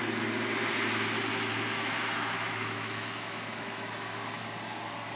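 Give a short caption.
John Deere skid steer loader's diesel engine working under load as it pushes a packed snow pile back: a steady low engine hum under a rushing noise that slowly fades.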